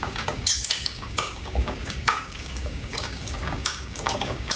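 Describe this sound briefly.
Close-miked eating sounds: wet chewing and mouth smacks on sausage and chicken wing.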